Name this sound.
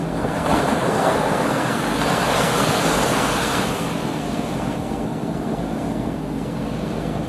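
wind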